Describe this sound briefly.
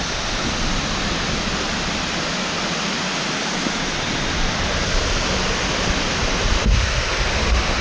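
Steady rush of a waterfall and the creek below it.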